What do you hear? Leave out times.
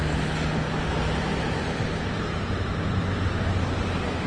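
Steady hiss of traffic on a rain-wet road, cars' tyres swishing past.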